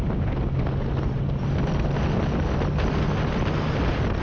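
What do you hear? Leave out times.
Sport motorcycle engine pulling away and accelerating, its pitch climbing.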